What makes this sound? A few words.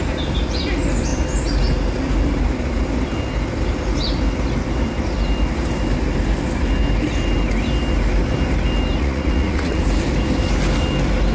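level crossing alarm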